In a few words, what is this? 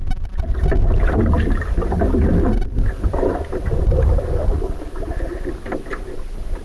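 underwater ambience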